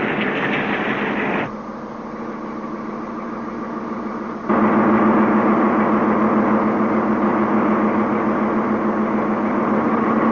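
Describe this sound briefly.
A ship pushing through fjord ice: a steady low engine hum, with rushing noise of broken ice and water along the hull. It comes in several spliced sections that change level and character abruptly.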